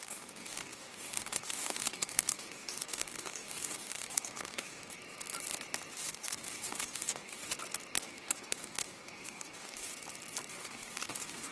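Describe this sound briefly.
Expanded polystyrene foam being cut with a utility knife and broken apart by hand: a continuous run of small crackles, snaps and scrapes.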